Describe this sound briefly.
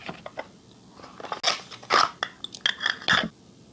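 Unboxing handling noise from a camera lens box: a cloth lens pouch, cardboard box parts and paper leaflets rustling and sliding.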